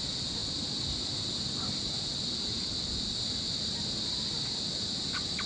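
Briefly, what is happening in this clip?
Steady, high-pitched evening insect chorus of crickets trilling without a break.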